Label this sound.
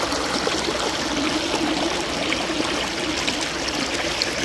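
creek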